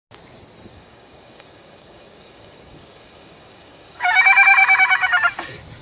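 Outdoor ambience, then a horse whinny with a fast fluttering quaver, loud and lasting about a second and a half, a little past halfway through. A few soft low thumps follow.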